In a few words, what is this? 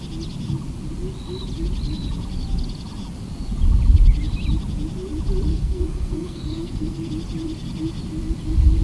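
scraping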